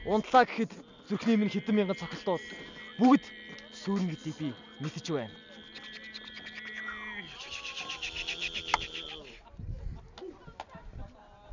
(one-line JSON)
{"title": "Hamlet-Rap at Zaisan, Ulaanbaatar, Mongolei - Hamlet", "date": "2013-09-08 16:29:00", "description": "Some Students rapping the famous Hamlet-monologue during the performance 'I am Hamlet'", "latitude": "47.88", "longitude": "106.92", "altitude": "1356", "timezone": "Asia/Ulaanbaatar"}